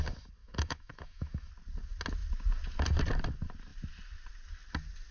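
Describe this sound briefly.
Wind rumbling on the microphone with the hiss of skis or a snowboard sliding over snow, broken by scattered knocks and handling bumps.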